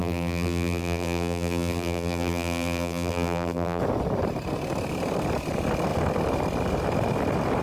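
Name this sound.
motorcycle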